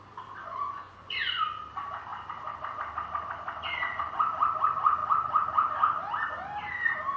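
Malinois (Waterslager) canary singing. A quick falling glide about a second in leads into a fast trill of rapidly repeated notes lasting about four seconds. Short whistled notes at changing pitches follow near the end.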